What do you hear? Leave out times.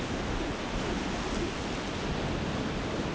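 Rough surf breaking and rushing in a steady wash of noise, with wind buffeting the microphone.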